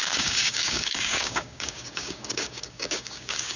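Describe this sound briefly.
Paper rustling as the pages of an old book are handled.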